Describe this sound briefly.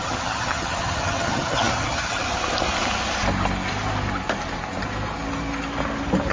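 Jeep Gladiator's engine running low and steady as it crawls down a rough, muddy trail, with scattered knocks and rattles from the truck over the ground.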